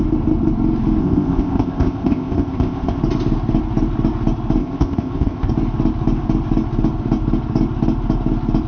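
Yamaha RX100's air-cooled 98cc single-cylinder two-stroke engine, fitted with an aftermarket expansion-chamber exhaust, running steadily after a kick start, with a fast, even stream of exhaust pulses.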